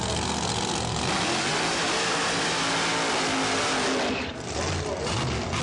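Pro Mod drag-racing cars, among them a Pro Mod Dodge Viper, with engines rumbling that go to full throttle about a second in and stay very loud. There is a brief dip about four and a half seconds in.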